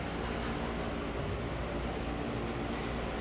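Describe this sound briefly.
Steady hum and rush of the big indoor rink's ventilation fans, an even background din with no sudden sounds.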